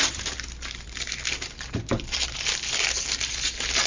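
Foil wrappers of 2022 Bowman Jumbo baseball card packs crinkling and tearing as the packs are ripped open, in irregular bursts.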